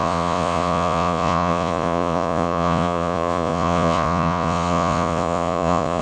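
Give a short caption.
Diesel engine of a 1992 John Deere 770BH motor grader running steadily. In the later part an evenly pulsed backup alarm beeps over it.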